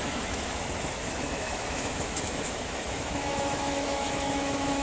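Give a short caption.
Indian Railways WAP-4 electric locomotive passing at speed.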